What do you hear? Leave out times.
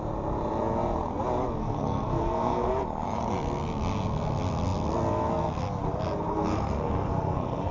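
Small youth dirt bike engine revving up and down over and over as the rider accelerates and backs off around the track, with wind rushing over the helmet camera.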